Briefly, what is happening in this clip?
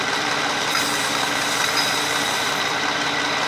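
Car engine idling steadily with its air intake removed, heard at the open throttle body while water is misted into it from a spray bottle to burn off carbon deposits. A few brief faint hisses come and go over the idle.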